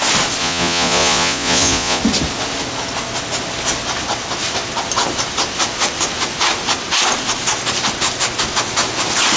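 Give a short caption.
Bed bug detection dog sniffing along sofa cushions and seams while searching for bed bug scent.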